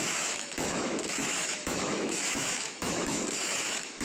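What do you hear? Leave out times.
Aerial fireworks going off in quick succession.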